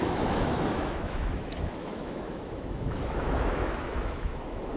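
Waves breaking and washing up the beach at close range, with wind buffeting the microphone.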